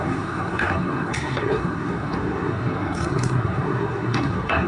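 A spatula stirring thick chickpea curry in a non-stick wok, knocking against the pan a few times, sharpest about a second in and near the end, over a steady low hiss.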